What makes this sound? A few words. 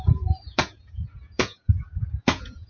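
hoe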